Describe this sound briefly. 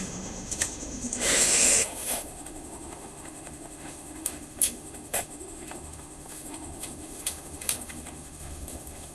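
A person eating rice mixed with saag by hand: wet chewing and mouth sounds with scattered small clicks.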